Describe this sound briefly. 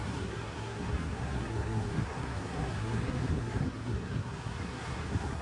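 Yamaha R15's single-cylinder engine running steadily as the motorcycle rides along, with a rush of wind noise, gradually getting louder.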